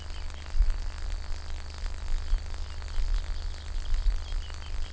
This sound was pop up from the cables of electricity.
Αποκεντρωμένη Διοίκηση Ηπείρου - Δυτικής Μακεδονίας, Ελλάς, 9 June